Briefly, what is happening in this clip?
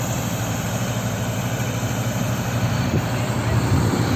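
Engine of a ride-on road line-marking machine running steadily.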